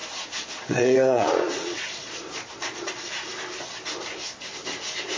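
Fingers rubbing over an unshaven face before a shave, a soft scratchy rasp of skin and stubble. A short vocal sound about a second in.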